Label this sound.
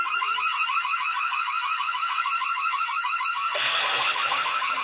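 burglar alarm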